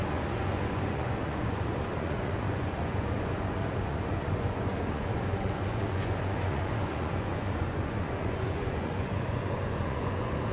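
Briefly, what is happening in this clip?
Steady low drone of a large container ship's engines and machinery as the ship passes close by, with a constant hum and an even wash of noise.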